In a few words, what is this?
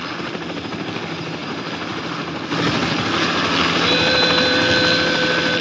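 helicopter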